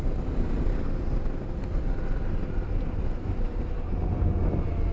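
Wind rushing over a helmet-mounted action camera's microphone on a moving Royal Enfield Interceptor 650 motorcycle, with the engine and road noise under it. A faint steady whine comes in near the end.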